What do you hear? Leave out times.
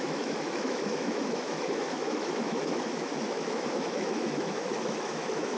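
Shallow creek running over a stony riffle: a steady rush and babble of flowing water.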